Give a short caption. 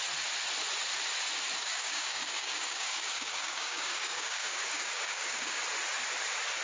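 A small waterfall spilling over rocks into a stream: a steady rushing hiss of water.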